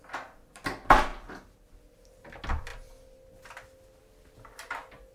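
Cabin doors being handled: a few separate latch clicks and knocks, the loudest about a second in, a dull thump about two and a half seconds in, and another click near the end.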